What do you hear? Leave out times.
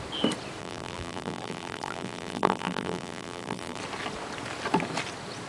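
Light splashing and lapping of river water as a child wades and pushes floating plastic containers, with a few short splashes or knocks scattered through.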